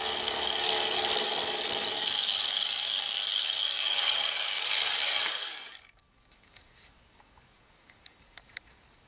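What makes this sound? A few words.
milling machine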